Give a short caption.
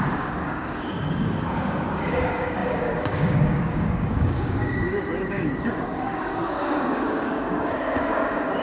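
Badminton racket strikes on a shuttlecock and sneaker squeaks on a wooden sports-hall floor during a rally, in a large echoing hall.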